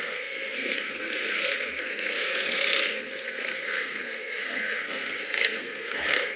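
Electric hand mixer running steadily, its twin beaters working through thick brownie batter in a bowl.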